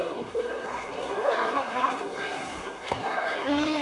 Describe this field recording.
Cour de récréation de l'école d'Irai, Zoom H6, micros Neumann